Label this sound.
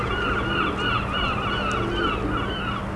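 gull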